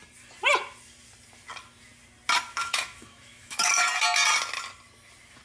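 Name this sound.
dog bowl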